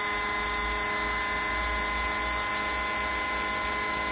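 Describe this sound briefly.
Small CNC router carving: its spindle motor runs with a steady high-pitched whine of several tones as the cutter works across the block.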